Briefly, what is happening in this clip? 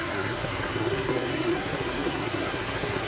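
Steady low engine hum from vehicles idling at a closed level crossing.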